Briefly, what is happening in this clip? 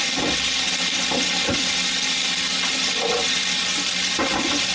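Hamburger patties sizzling steadily as they fry, with scattered small pops and clicks.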